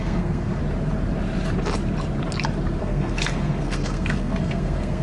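Someone chewing food close to the microphone, with a few sharp, scattered mouth clicks over a steady low hum.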